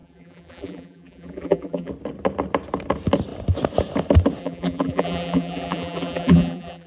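Rabbit rooting through dry hay: dense crackling and rustling of the straw with quick crunches, starting about one and a half seconds in. One louder thump comes near the end.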